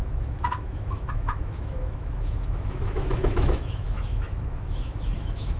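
Chickens in a coop: a few short clucks in the first two seconds, then a louder burst of wing flapping about three seconds in, over a steady low rumble.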